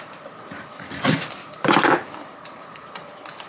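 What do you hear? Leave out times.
Packaging being opened by hand: scissors snipping and plastic wrapping and a box being torn and crinkled in irregular rustles, with a few louder bursts.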